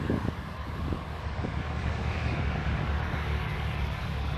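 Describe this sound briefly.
Several North American T-6 Texans' nine-cylinder Pratt & Whitney R-1340 radial engines running as the planes taxi.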